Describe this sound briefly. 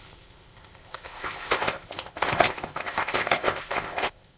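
Dry rice grains poured and scooped into a plastic storage container: a rushing pour with many small clatters against the plastic. Later, rice being rinsed and drained in a bowl at a stainless steel sink, with short spells of running water over a low steady hum.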